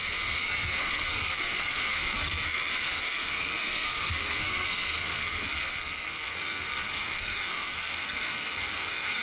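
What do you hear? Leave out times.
River whitewater rushing over a rocky rapid, picked up by a helmet-mounted GoPro on a kayaker running it.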